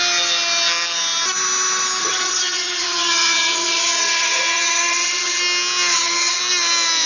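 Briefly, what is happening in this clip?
Handheld rotary tool with a small cutting wheel running at high speed, a steady high-pitched whine with a gritty edge as it cuts through a plastic shroud.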